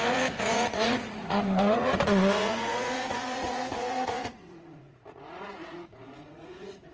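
Drift car engine revving up and down repeatedly as the car slides through the corners, with tyre squeal over it. About four and a half seconds in the sound drops suddenly and the engine carries on fainter and more distant.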